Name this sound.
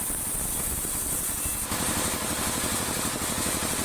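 band saw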